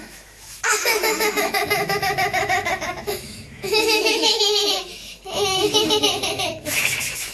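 High-pitched laughter in three long bouts of quick, rhythmic ha-ha pulses, with short breaks between them.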